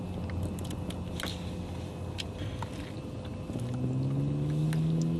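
Low hum of a boat's engine running, its pitch rising slowly in the second half and dropping near the end, with a single sharp click about a second in.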